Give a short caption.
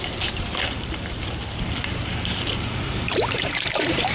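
Sea water lapping and sloshing against a mesh keep net holding live mullet.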